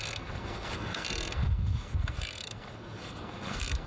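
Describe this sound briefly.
Ratchet clicking in several short strokes as a worm-drive hose clip is tightened onto a hose, with knocks from hands and tool against the engine.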